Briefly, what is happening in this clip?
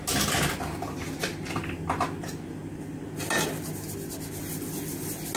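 A pastry brush rubbing butter over the inside of a round metal cake pan, a continuous scratchy brushing with a few sharp knocks of the pan and utensils.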